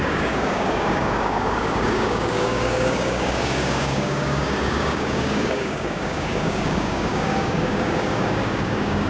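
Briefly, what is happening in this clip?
City road traffic with a hybrid double-decker bus driving through the junction among passing cars.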